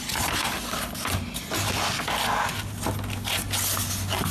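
Paper rustling and scraping as a picture book's pages are handled and turned: a run of short crackles and brushes.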